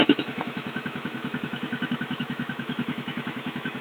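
Euro X125 motorcycle engine idling through its original exhaust pipe. It beats faintly and evenly, about ten times a second, after a louder burst that dies away in the first half second.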